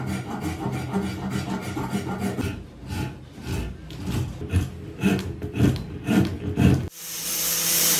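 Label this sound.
rasp and sander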